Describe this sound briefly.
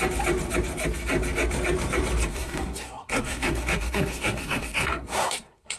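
Pocket-knife folding saw blade cutting through a wooden stick held in a vise.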